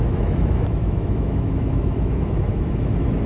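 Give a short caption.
Steady drone of a semi truck's diesel engine and road rumble heard inside the cab at highway speed.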